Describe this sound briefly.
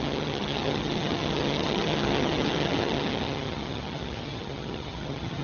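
Strong wind and surf by the sea.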